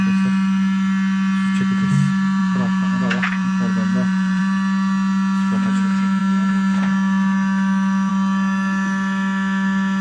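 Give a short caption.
Electric cream separator running, separating cream from sheep's milk: a steady hum with many overtones from its motor and spinning bowl.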